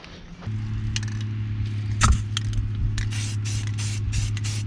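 Rust-Oleum spray paint can: rapid, even hissing bursts, about four a second, from about three seconds in, over a steady low hum that starts under a second in. A sharp knock a little over two seconds in.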